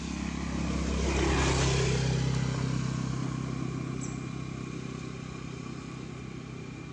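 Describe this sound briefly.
A motor vehicle passing by.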